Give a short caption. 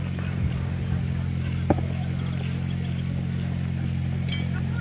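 A steady low hum, like a motor running.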